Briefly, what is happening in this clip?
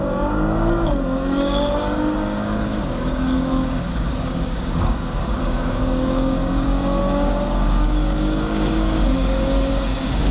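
A tuned 2014 Nissan GT-R's twin-turbo 3.8-litre V6, converted to E85 and fitted with a 4-inch cat-back exhaust, heard from inside the cabin at full track pace.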